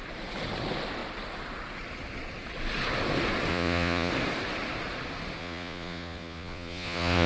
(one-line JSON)
{"title": "新社村, Fengbin Township - In a small port", "date": "2014-08-28 16:18:00", "description": "In a small port, Sound of the waves, Very hot days", "latitude": "23.66", "longitude": "121.54", "altitude": "7", "timezone": "Asia/Taipei"}